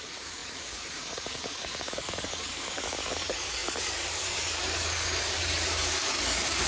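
Steady rushing hiss of water falling from a small garden waterfall, growing gradually louder, with a few faint ticks in the middle; it cuts off suddenly just before the end.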